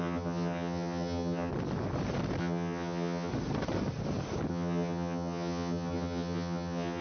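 Category 4 hurricane eyewall winds with wind-driven rain: a loud, steady rushing of wind buffeting the microphone.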